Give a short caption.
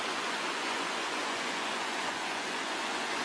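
A waterfall pouring into a rocky pool.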